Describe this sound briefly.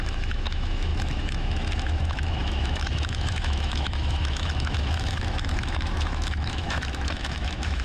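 Leisure kart running on a wet track: a heavy, steady wind rumble on the microphone with a dense crackle of water spray and rain striking it, over the kart's running noise.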